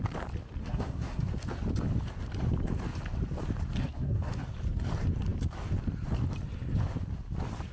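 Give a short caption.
Strong wind buffeting the microphone with a continuous low rumble, over a run of footsteps crunching on frozen snow.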